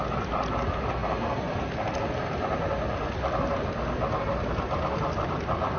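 Model freight trains running on a model railway layout: a steady, rhythmic clatter over a low rumble.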